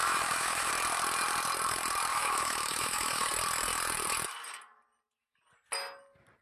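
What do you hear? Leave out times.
A power tool, fitted with a socket on the centre screw of a bolt-type bearing puller, runs steadily with a fine rattle, driving the bearing out of a baler pulley.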